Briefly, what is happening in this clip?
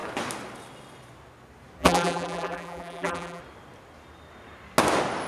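Aerial fireworks bursting overhead.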